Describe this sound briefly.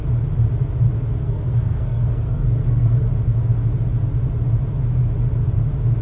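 Ford Triton 6.8-litre V10 of a 2003 motor home on an E-450 chassis idling steadily just after a cold start. It is heard from inside the cab as an even low rumble.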